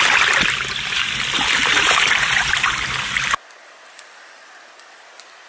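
Water pouring and splashing off a rain-soaked bivvy bag into a puddle on the ground. It cuts off suddenly about three and a half seconds in, leaving a faint quiet background.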